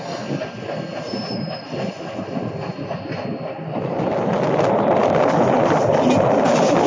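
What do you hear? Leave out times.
Passenger cars of a train rolling along the rails at speed, heard from an open window: a steady rush of wheel, rail and wind noise.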